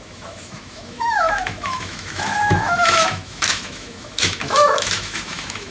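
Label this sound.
puppy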